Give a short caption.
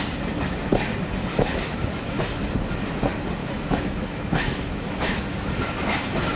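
Passenger coaches of a steam-hauled train running along the track, heard from a carriage window.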